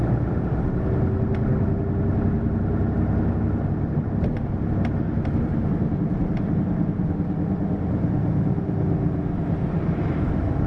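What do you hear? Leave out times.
Hino LKG-KV234N3 city bus running under way: a steady engine and road drone, with the engine pitch rising several times as the bus pulls away and gathers speed.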